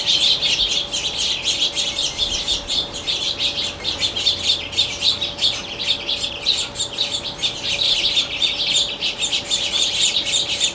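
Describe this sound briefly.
A dense, continuous chorus of small birds chirping rapidly and high-pitched.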